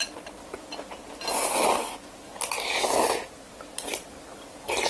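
Close-up eating sounds: three slurps of noodles and broth of chicken noodle soup off a spoon, with a few light clicks between them.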